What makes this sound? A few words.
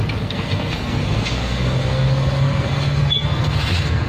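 engine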